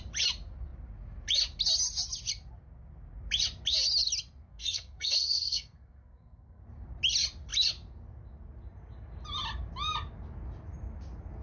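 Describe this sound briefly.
Baby monkey giving short, shrill squeals again and again in irregular clusters.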